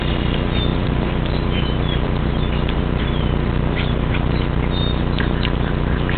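A cat chewing on a live frog: faint, brief high squeaks and small crunching clicks over a steady low hum. The squeaks come mostly in the first half, which the uploader takes for the frog's cries, and the clicks bunch up in the second half.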